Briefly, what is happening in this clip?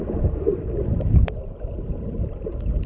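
Muffled underwater sound picked up by a GoPro Hero6 held beneath the surface: a low, uneven rumble and sloshing of water moving around the camera, swelling and fading, with a few small clicks.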